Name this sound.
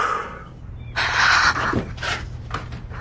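door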